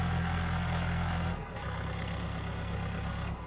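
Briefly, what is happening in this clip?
2022 Mahindra 1640 compact tractor's three-cylinder diesel engine running steadily, with a few light clicks.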